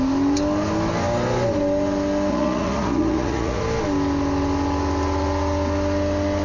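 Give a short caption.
Turbocharged Vortec 4200 inline-six at full throttle on a drag strip pass, heard from inside the car. The revs climb.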